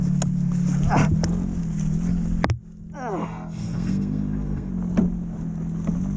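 Yamaha YZ125X two-stroke dirt bike engine running at idle while the dropped bike is lifted upright. A sharp knock comes about two and a half seconds in, the sound dips briefly, and then the idle picks up slightly twice.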